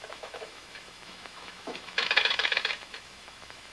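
Desk telephone being taken up and worked: a quick run of fast metallic clicks lasting under a second, about two seconds in. Before it come a few faint soft clicks.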